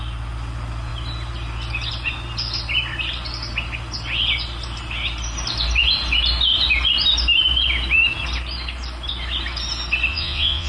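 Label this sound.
bird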